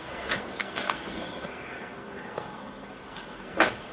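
A few short, light knocks and clicks of debris and objects being disturbed in a small cluttered room, the loudest just before the end.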